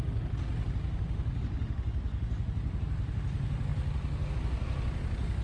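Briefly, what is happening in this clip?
Honda ATV engine running under way on a dirt trail.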